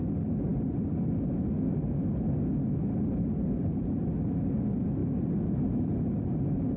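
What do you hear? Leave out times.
Steady low rumble of a jet airliner's cabin during the climb after takeoff: engine and airflow noise heard from a window seat over the wing, even and unchanging.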